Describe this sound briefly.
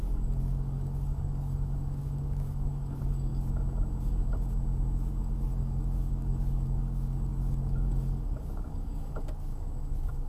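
Car driving on a snow-covered road, heard from inside the cabin: steady low road rumble with an engine hum that shifts in pitch a few times.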